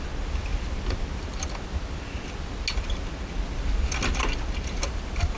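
Scattered clicks and knocks from a sailboat's deck hardware and lines as the mainsheet is handled and eased out, with a quick cluster of clicks about four seconds in, over a low steady rumble.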